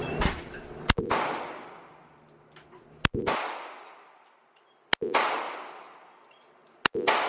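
Four handgun shots, about two seconds apart, each followed by a long echo that dies away in the enclosed indoor range.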